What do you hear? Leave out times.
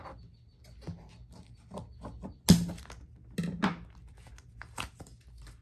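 Paper and card being handled on a desk: a folded paper sleeve and printed thank-you cards rustling and crinkling, with irregular sharp taps and crackles.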